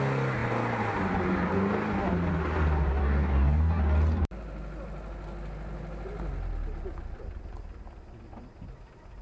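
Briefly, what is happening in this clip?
UAZ 4x4 engine revving under load as it drives through mud close by.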